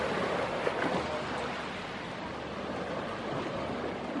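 Small sea waves washing and lapping steadily onto a sandy shore.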